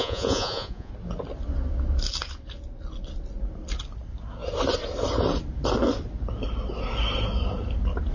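A person biting into and chewing a steamed momo dumpling dipped in achar, with loud wet chewing. The louder bites come at the very start, about two seconds in, and again about four and a half to five and a half seconds in.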